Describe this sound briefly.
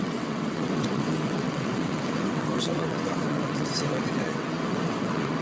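Steady road and engine noise heard inside the cabin of a moving car, with a couple of faint clicks.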